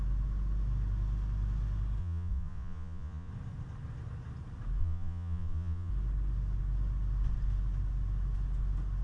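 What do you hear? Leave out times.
Scania CN280UB city bus heard from inside the cabin while under way: its 9.3-litre Scania DC9 five-cylinder diesel and the road noise give a loud, steady low rumble.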